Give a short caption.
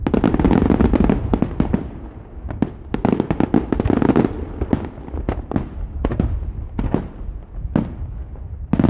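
Professional fireworks display.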